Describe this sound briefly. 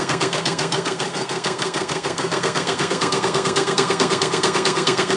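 CNY E900 computerised embroidery machine stitching a test design: a rapid, even needle clatter over a steady motor hum.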